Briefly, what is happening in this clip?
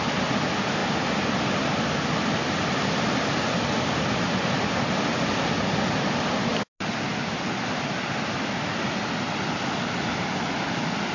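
Steady roar of ocean surf breaking.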